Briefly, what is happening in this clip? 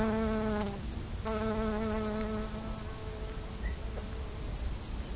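Cricket-like insect chirping.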